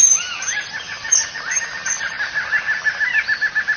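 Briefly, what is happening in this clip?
Several songbirds singing and chirping.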